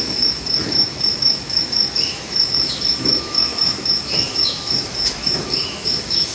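Insect chirping: one steady high-pitched note pulsed evenly several times a second, over faint low background noise, with a few fainter short chirps mixed in.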